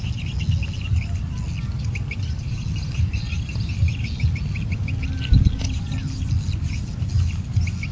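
Rapid, even chirping, several short high pulses a second, over a steady low rumble, with a single knock about five and a half seconds in.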